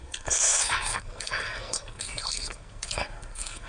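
Close-up eating sounds: a metal fork clicking and scraping against the dish while spicy noodles are picked up, slurped and chewed, with a louder slurp near the end.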